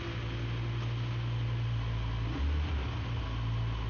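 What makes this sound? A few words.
car engine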